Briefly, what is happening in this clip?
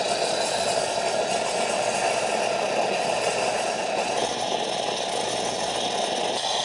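Mr. Coffee Prima Latte Luxe espresso machine running its automatic milk-frother clean cycle: steam and hot water jet from the frother spout into a cup with a loud, steady hiss.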